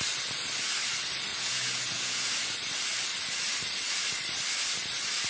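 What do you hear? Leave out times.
Handheld electric angle grinder with a flap disc grinding the steel of a knife blade cut from a brush-cutter blade: a steady, loud grinding noise that starts abruptly as the grinder is switched on and set to the metal.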